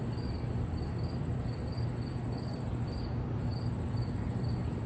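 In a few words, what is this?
cricket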